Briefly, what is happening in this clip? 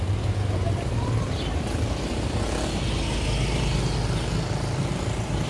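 Street traffic.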